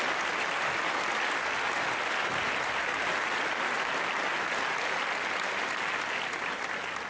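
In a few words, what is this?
applause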